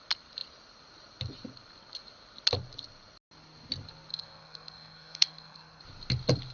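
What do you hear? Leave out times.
Red Victorinox Swiss Army knives being handled and set down on a wooden table: irregular metallic clicks, rattles and knocks, a few louder thuds among them, over a steady faint high-pitched tone.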